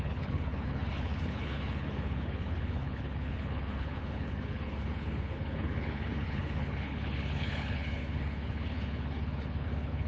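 Engine and road noise heard from inside the cabin of a moving vehicle: a steady low drone with rushing noise over it.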